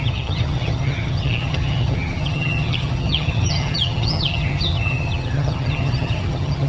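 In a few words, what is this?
bird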